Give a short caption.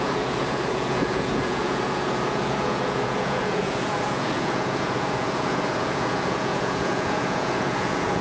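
Tractor engine and grass mower running steadily under load, heard from inside the tractor cab: a constant, loud mechanical drone with rattle.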